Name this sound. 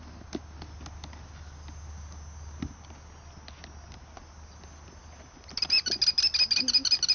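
kestrel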